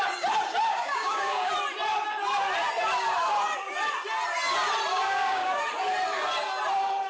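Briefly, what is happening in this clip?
Many voices shouting over each other, instructors yelling at cadets during push-ups in a large, echoing barracks room.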